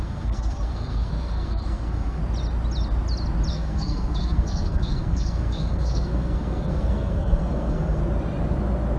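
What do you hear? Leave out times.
Outdoor ambience with a steady low rumble. Birds sing over it.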